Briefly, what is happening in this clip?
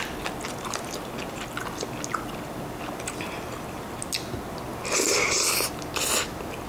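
Close-miked eating of creamy pasta: steady chewing with small wet mouth clicks.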